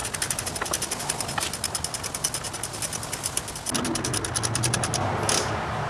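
Hand ratchet clicking rapidly, about ten clicks a second, as the brake caliper bolts are cinched down; the clicking stops about five seconds in and two short scrapes follow.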